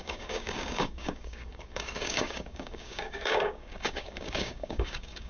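Scissors cutting through packing tape on a cardboard box, then the box being worked open with scraping, tearing and crinkling of tape and cardboard. There are several sharp scratchy clicks, and a low knock a little after four and a half seconds in.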